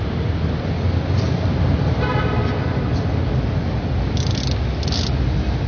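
Steady background traffic noise with a short horn-like toot about two seconds in, followed by two brief hissing sounds a little later.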